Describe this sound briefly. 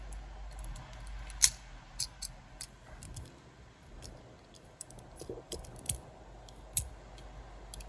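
Light clicks and taps of a diecast model truck's parts, its interior and metal base, being handled and pressed together, coming irregularly.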